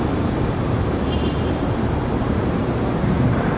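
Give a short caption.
Steady background rumble and hiss with no clear tones, like distant traffic.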